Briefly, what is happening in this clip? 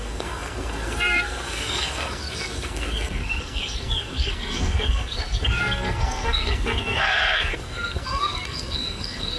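Chickens clucking and calling.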